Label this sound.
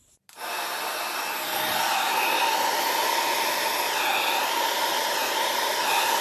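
hair dryer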